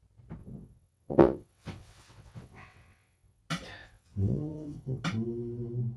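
A few short, sharp sounds in the first second and a half, then a man's wordless voice holding steady notes that shift in pitch for about two seconds near the end.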